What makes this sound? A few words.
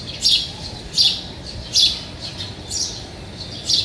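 bird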